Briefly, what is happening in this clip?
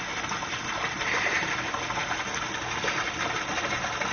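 A small boat running steadily across a pond as it comes closer.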